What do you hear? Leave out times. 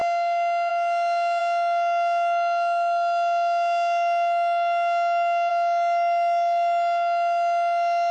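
Federal Signal STH-10 outdoor warning siren sounding a loud, steady alert tone held at one pitch, heard from about 120 feet.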